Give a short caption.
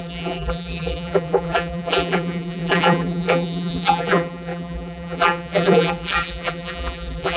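Irregular metal clanks and clinks, some ringing briefly, as snowplow receiver parts and hand tools are handled and set down.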